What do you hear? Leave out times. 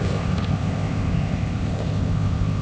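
Small gasoline engine of a log splitter running steadily at a constant speed, with an even low pulsing.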